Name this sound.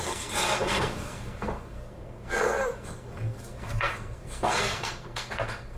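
sighing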